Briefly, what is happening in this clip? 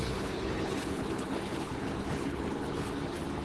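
Motorboat engine running at low speed as the boat pulls away from the dock.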